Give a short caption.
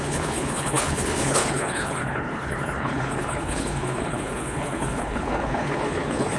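Master Art coloured pencil scratching on drawing paper in steady back-and-forth shading strokes as an area is filled in with colour, over a steady low hum, with a few faint clicks.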